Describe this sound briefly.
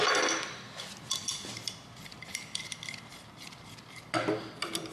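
Gas torch flame hissing steadily as it heats a rusted nut.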